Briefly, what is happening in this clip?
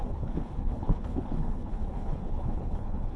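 A car on the move: a steady low rumble of road and engine noise, broken by frequent small knocks and rattles.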